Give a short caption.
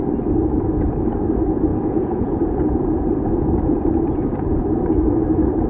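Bicycle riding noise heard through an action camera's housing wrapped in two layers of fur windscreen.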